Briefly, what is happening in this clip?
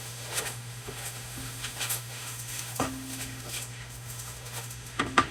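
Spatula stirring and scraping pan gravy in a stone-coated roasting pan while the gravy bubbles on the stove.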